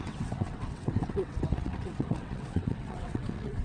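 A horse's hoofbeats on grass as it trots: a run of short, irregular thuds.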